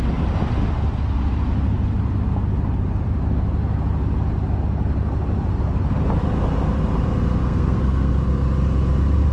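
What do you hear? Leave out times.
Honda Navi scooter's small single-cylinder engine running under way, its pitch rising and falling as it speeds up and slows, over a steady rush of road noise.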